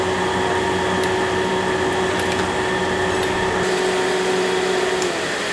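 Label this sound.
machine hum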